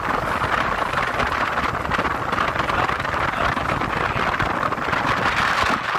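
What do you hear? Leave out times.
Motorcycle riding noise: wind rushing over the microphone mixed with the bike's engine running steadily while under way.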